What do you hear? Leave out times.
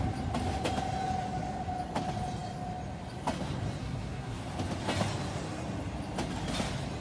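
Double-stack intermodal well cars of a freight train rolling past on steel rails.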